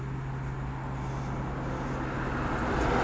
Près de la passerelle cycliste, un peut plus loin un groupe de cyclistes anglais répare une crevaison. Beaucoup de trottinettes électriques aussi maintenant sur cette piste.